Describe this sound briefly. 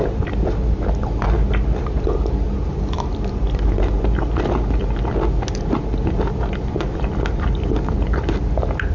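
Close-miked chewing of a bite of a blue chocolate-coated strawberry, with irregular sharp mouth clicks throughout.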